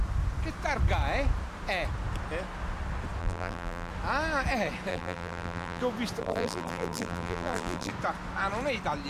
Trieste. right next to the port
27/12/2009. 15:30. Coming to town. a man asks for the car plate.
Trieste, Italy